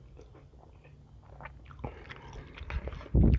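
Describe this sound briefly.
A person chewing a mouthful of spicy fried instant ramen noodles, close to a headset microphone, with many small wet mouth clicks and smacks.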